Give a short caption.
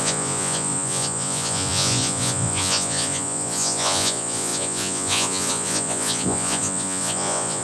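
Kong rubber brush rubbing over a short-haired pitbull-boxer's coat, a continuous run of soft scratchy strokes and small clicks, under a steady high-pitched whine.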